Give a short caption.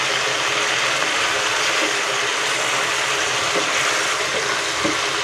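Marinated chicken pieces sizzling and bubbling in oil and their own juices in a frying pan: a steady frying hiss. A few light knocks of a wooden spatula against the pan.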